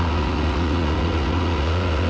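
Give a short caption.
Four-stroke single-cylinder dirt bike engine running under way on a gravel track.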